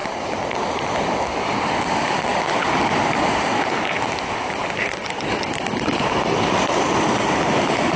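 Storm wind buffeting the microphone over surf breaking on the beach, swelling and easing in waves, with scattered light ticks of rain.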